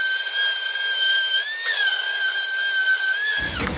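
Ryobi random orbital sander running on a white oak top, a steady high-pitched motor whine that wavers slightly and cuts off near the end, as a filled joint is sanded smooth.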